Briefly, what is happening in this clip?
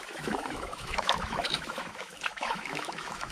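Water splashing and dripping around a kayak on a calm river.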